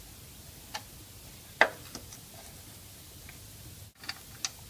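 1995 Honda Accord distributor being fitted by hand onto the engine, giving a few faint scattered clicks and light knocks of metal and plastic parts touching. The loudest is a sharp click a little under two seconds in.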